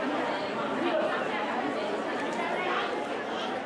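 A crowd of people talking at once, a steady murmur of overlapping voices with no one voice standing out.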